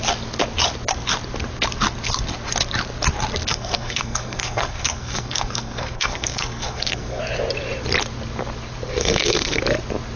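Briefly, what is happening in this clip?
Close-miked biting and chewing of crispy fried chicken wings: many small, irregular crunches.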